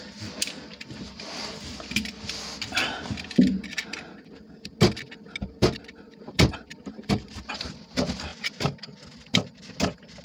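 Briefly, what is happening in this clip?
Utility knife blade scraping and nicking the socket of a PVC pipe fitting in short, sharp strokes.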